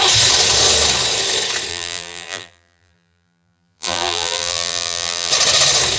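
Cammed Vortec truck engine firing up for the first time on a newly installed four-barrel carburetor and running for a couple of seconds. The sound cuts out dead for about a second, then the engine is heard running again.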